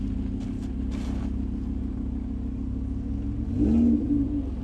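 Lamborghini Huracán's V10 engine through an aftermarket Fi exhaust, running steadily at low speed, with a short rev that swells and rises in pitch about four seconds in.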